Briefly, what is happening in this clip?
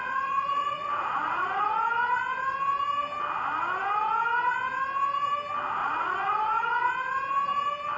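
Building fire alarm sounding a slow whoop tone.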